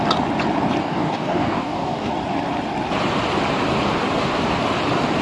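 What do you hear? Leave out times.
Steady rushing noise of running water.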